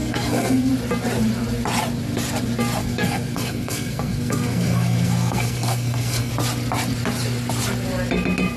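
Cooking sounds at the stove: a wooden spoon stirring caramelizing carrot slices in a sizzling frying pan, and a potato masher working mashed potatoes in a steel pot. Many small clicks and knocks run throughout, with a cluster of louder knocks near the end, over a steady low hum.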